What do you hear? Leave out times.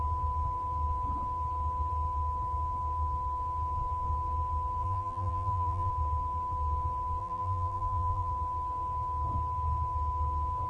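A steady high-pitched sine test tone held unbroken, with a fainter lower tone and a low hum beneath it.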